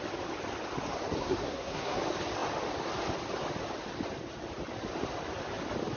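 Steady rush of wind on the microphone mixed with the wash of harbour water.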